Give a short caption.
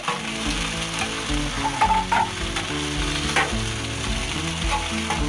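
Chopped tomatoes dropped into hot oil in a glazed clay cazuela start sizzling with the frying onion, garlic and chiles.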